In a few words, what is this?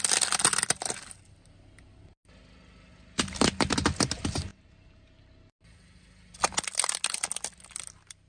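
car tyre crushing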